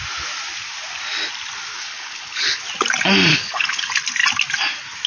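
Water trickling and splashing over a steady hiss. A busier run of quick splashes and clicks comes about three to five seconds in, with a brief voice at its start.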